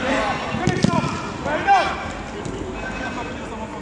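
A football kicked hard on an artificial-turf pitch: two sharp thuds close together about a second in, amid players' shouts.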